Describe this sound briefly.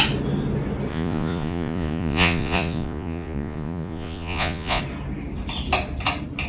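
Harbor Breeze Edenton ceiling fan running with a steady low hum, with sharp clicks, mostly in quick pairs, scattered through.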